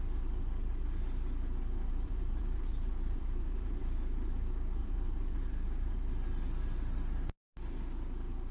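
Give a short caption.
MAN NG 312 articulated bus's diesel engine idling steadily with a deep rumble, heard from inside the bus.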